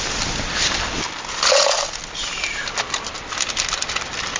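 A charcoal cooking fire crackling under a pot, with many short ticks and clicks in the second half and a brief louder rustle or scrape about two seconds in.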